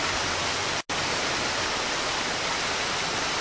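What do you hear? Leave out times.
Steady rush of water spilling over a low concrete weir.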